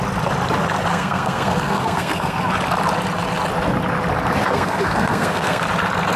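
Boat engine running steadily, with a few sharp knocks and clatters about four and a half seconds in.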